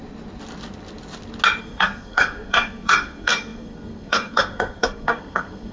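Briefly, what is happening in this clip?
A wooden stick knocking a frozen tapered bearing race down into a heated wheel hub, the steel ringing with each strike. A couple of light clicks come first.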